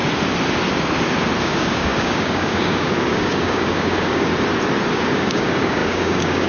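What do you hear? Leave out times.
Steady, even rush of flowing river water.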